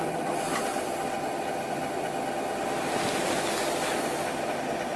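Computer cooling fans (CPU cooler and power supply) running steadily on a powered-up bare motherboard, an even whoosh with a steady mid-pitched whine over it.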